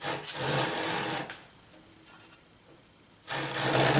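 Back saw cutting through a thin strip of wood by hand, the blade sawing back and forth in the kerf. There is a run of strokes at the start, a pause, then a louder run from about three and a half seconds in.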